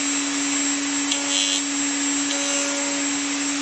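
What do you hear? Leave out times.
Table-mounted router running at a steady high pitch while a bearing-guided Bosch Professional flush-trim bit trims a wooden corner to a radius along a template.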